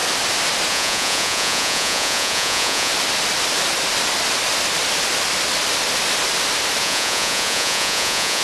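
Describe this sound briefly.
Victoria Falls: a huge waterfall plunging into its gorge, heard as a steady, unbroken rush of water that stays even throughout.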